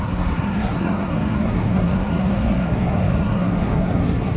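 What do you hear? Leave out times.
Intercity bus engine and road noise heard from inside the driver's cab while cruising on a highway: a steady low drone with a thin high whine above it.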